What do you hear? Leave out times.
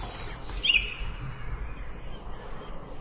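Songbirds chirping and singing: runs of short repeated high notes and quick trills, with more than one bird calling at once in places.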